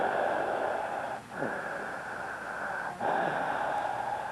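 A person breathing heavily with a rasping wheeze, in three long breaths of about a second and a half each, with short breaks between them.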